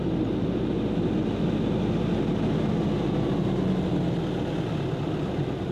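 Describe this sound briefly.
Pickup truck driving up a dirt track.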